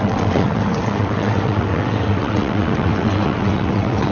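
Steady low background rumble of road traffic, with no distinct events standing out.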